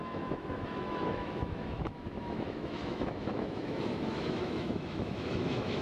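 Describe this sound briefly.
Twin-engine jet airliner climbing out overhead on takeoff, its engines giving a steady loud roar. A thin whining tone in the roar slowly drops in pitch.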